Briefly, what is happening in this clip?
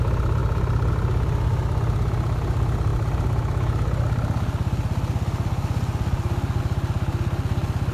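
Small 15-horsepower tractor engine running steadily under load, at full throttle, driving a Chuvash-made rotary mower as it cuts a tall green crop.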